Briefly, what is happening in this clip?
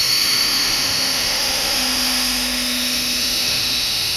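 Radio-controlled Guru Z model helicopter flying on 8-degree wooden rotor blades: a high whine over a lower rotor hum, its pitch wavering up and down as the heli manoeuvres.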